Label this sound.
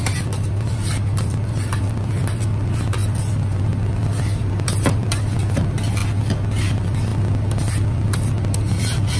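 spatula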